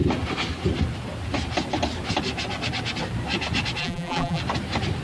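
Sponge pad rubbing across a plastic car dashboard in a run of faint, irregular scratchy strokes while spreading Armor All protectant.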